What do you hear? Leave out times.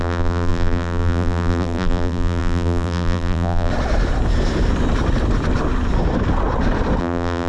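Wind buffeting the action camera's microphone as a mountain bike rolls downhill on dry dirt and rock, with a steady rumble from the tyres and frequent small rattles and knocks from the bike.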